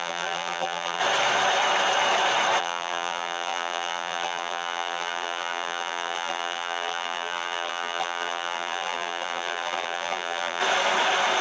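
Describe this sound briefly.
Hardin Triad planetary concrete wet polisher switched on and running steadily, its 100-grit diamond heads grinding a wet concrete countertop: a steady motor whine over a loud grinding hiss.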